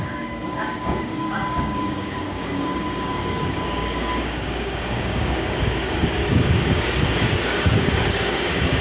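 A Vivarail Class 230 train pulling in alongside the platform and slowing to a stop. A steady whine fades out about four seconds in, and short high squeals come near the end as it stops.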